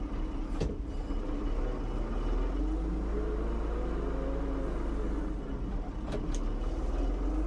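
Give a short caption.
1975 Ford 550 backhoe's diesel engine running steadily.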